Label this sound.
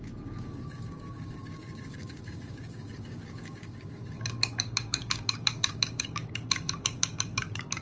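chopsticks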